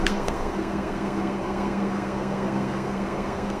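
Steady low mechanical hum with a faint even hiss, the sound of a running machine in a small room, with a few faint clicks in the first half-second.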